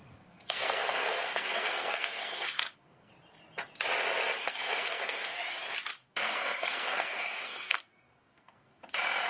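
18-volt Tool Pro cordless drill boring pilot holes through stacked aluminium strips. After a brief spin of the drill right at the start come four runs of drilling, each about two seconds long, with short pauses between them.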